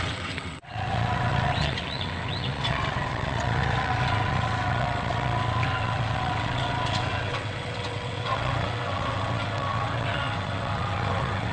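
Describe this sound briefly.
Farm tractor engine running steadily while the tractor pulls a disc plow through the soil.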